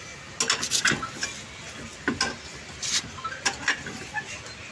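Steel L-shaped wheel brace working a car's wheel nuts: a string of irregular metallic clicks and short scrapes as the socket meets and turns the nuts.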